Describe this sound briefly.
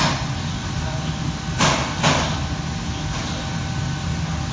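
Commercial kitchen background noise.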